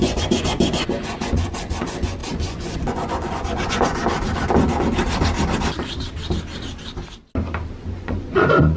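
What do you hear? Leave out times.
Sandpaper rubbed by hand over the primer coat of a metal oil-lamp part, in rapid back-and-forth scrubbing strokes.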